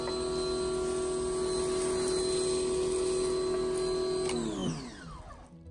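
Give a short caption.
Electric pressure washer running with a steady motor whine under the hiss of the spray jet.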